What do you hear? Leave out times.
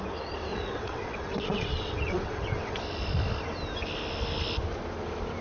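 Open-pasture ambience.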